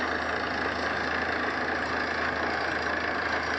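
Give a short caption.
Truck-mounted borewell drilling rig running while drilling, making a loud, steady noise of engine and compressor with a hiss of compressed air blowing rock dust up out of the borehole.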